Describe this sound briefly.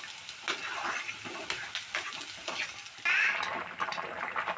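Wooden spatula stirring bottle gourd and lentils in a watery curry in a metal karahi, with scattered clicks and scrapes against the pan over liquid sloshing.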